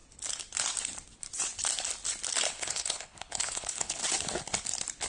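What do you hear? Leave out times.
Foil wrapper of a Topps Bundesliga Chrome trading-card pack crinkling and tearing as it is pulled open by hand: a dense, irregular run of sharp crackles.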